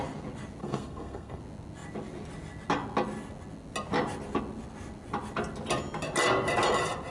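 Stainless steel ash cup being twisted off the underside of an Oklahoma Joe's Rider DLX pellet grill with an oven mitt: scattered metallic clicks and scrapes from the cup turning on its threads, the loudest with a brief ring about six seconds in.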